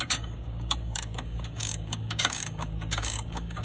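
Ratcheting 11/16-inch (17 mm) combination wrench clicking in short, irregular runs as a seat-mounting bolt is worked loose, over a steady low hum.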